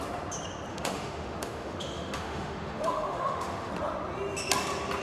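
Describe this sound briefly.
Badminton rally: rackets striking the shuttlecock with several sharp hits at uneven intervals, with short squeaks of court shoes on the floor in between.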